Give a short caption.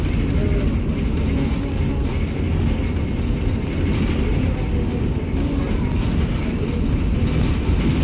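Steady low rumble of a Mercedes-Benz O-500U city bus under way, heard from inside the cabin: engine and road noise.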